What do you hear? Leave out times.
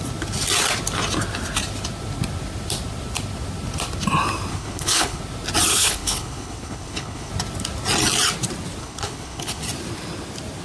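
Hands working card and paper: scattered short snips, rustles and light taps, irregular.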